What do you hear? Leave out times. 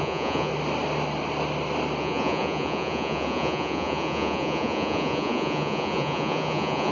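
WAP-1 electric locomotive running with a steady whirring noise and a low hum as it slowly pulls a passenger train out of the station past the listener.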